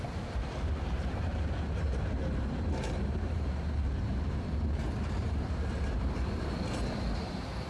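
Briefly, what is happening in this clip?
City street traffic with trams running over rails and junctions: a steady low rumble of passing vehicles and tram wheels, with occasional clicks and faint high squeals.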